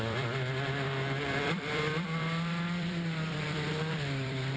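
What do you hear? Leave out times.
A Club 100 racing kart's two-stroke engine, heard close up, revs high and drops back again and again as the kart slows for corners and accelerates out of them.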